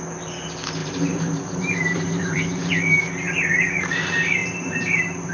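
Outdoor ambience: a steady high insect drone, with a bird giving a string of short wavering chirps from about two seconds in until about five, over a low steady hum.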